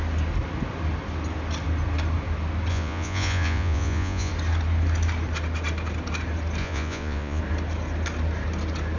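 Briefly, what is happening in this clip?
Scattered light metallic clinks and jingles as a small brass oil lamp is taken apart and handled, with the bangles on the wrists jingling.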